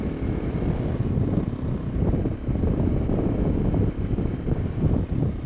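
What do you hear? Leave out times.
Motorcycle engine accelerating.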